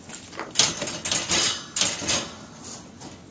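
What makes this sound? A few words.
dog crate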